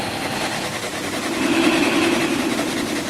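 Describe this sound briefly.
Derwent Inktense pencil shading on colouring-book paper: a faint, steady, fine scratching as the lead is stroked lightly back and forth.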